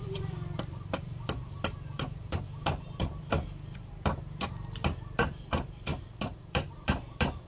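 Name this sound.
machete chopping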